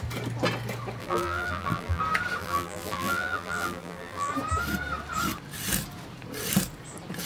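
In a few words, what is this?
cleaver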